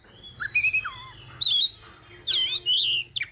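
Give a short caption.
Songbirds chirping and twittering: a busy run of quick, high notes that sweep up and down, broken by a few short lulls.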